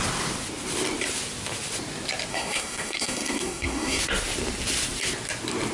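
Scattered small clicks and light rustling from hands handling small objects, irregularly spaced.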